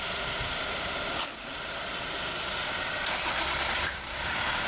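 Car engine running, heard from inside the cabin, with a sharp click about a second in and a few more clicks later.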